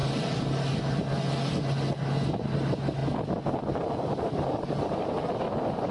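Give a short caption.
Motorboat engine running steadily at speed, with water rushing along the hull and wind on the microphone.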